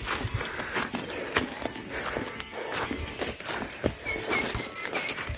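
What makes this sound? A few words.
footsteps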